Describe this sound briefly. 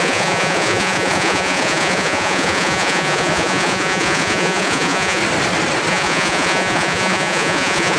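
Heavy rain falling steadily: a constant, even rush of rain that does not let up.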